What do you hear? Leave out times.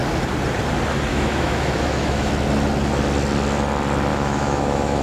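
Cessna Caravan's single PT6A turboprop engine and propeller running with a steady buzzing drone, over wind noise.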